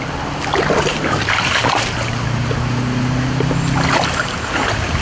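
River water rushing and lapping at the bank, with a few short splashes or knocks about one, two and four seconds in and a faint low hum underneath.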